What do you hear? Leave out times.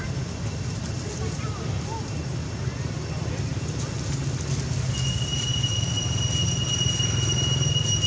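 Outdoor background of a steady low rumble, like distant road traffic.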